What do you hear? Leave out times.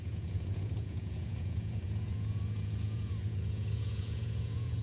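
Farmall 560 tractor's six-cylinder engine running steadily under heavy load as it pulls a weight-transfer sled down the track.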